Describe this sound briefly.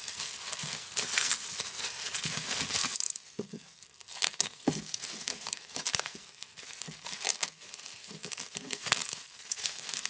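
Plastic bubble wrap crinkling as it is handled and torn open by hand, a dense, irregular run of crackles with no let-up.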